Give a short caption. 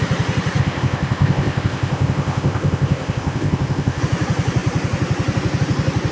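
Motorcycle engine running steadily while riding, with a rapid, even low pulse.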